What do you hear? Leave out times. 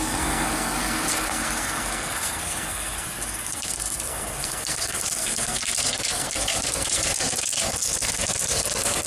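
Tram rolling along rails coated in softened tar, its wheels crackling and popping through the tar as it approaches, growing to a loud rolling rush as it passes close by.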